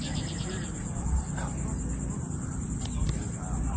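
Steady, high-pitched chorus of field insects, a fast even pulsing chirr, with a low rumble underneath.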